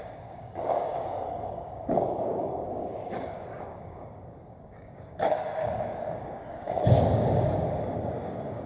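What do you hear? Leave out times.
Ice hockey play on an indoor rink: about six sharp knocks of puck and sticks, each ringing on in the arena's echo, over the scrape of skates on the ice.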